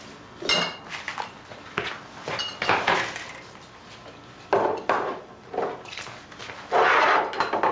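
Hurried household clatter of dishes, glass bottles and papers being cleared away, with sharp knocks, a couple of ringing glass clinks and a louder, longer clatter near the end.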